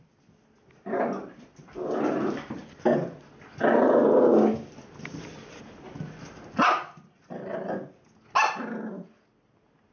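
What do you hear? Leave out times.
Chihuahua growling and barking in short bursts as it goes for the owner's feet. It opens with a high yelp.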